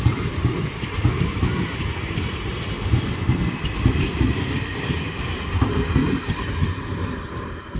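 Indian Railways passenger train's coaches rolling past close by, wheels rumbling and clacking over the rail joints. The sound fades over the last few seconds as the last coach goes by and the train draws away.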